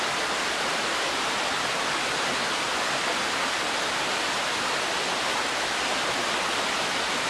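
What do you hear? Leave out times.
Steady, even hiss that holds at one level throughout, with no other distinct sound.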